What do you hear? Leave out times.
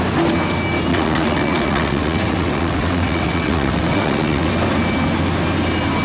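Diesel engines of a New Holland E385 crawler excavator and a dump truck running steadily.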